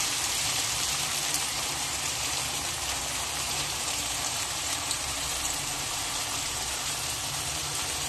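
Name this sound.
frying food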